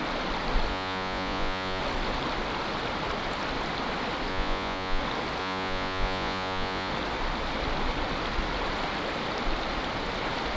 太麻里溪, 台東縣金峰鄉 - Stream sound
Stream sound
Binaural recordings
Sony PCM D100+ Soundman OKM II